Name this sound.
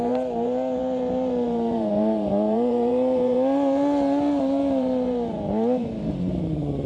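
motorcycle engine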